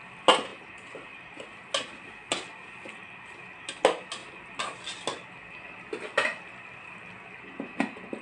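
Metal spoon clinking and scraping against an aluminium cooking pot while stirring chunks of squash and chicken, in irregular knocks with a few sharper ones. The aluminium lid is set on the pot near the end.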